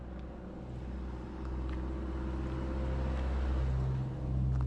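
A motor vehicle's engine running close by, a steady low hum that grows louder over the first few seconds.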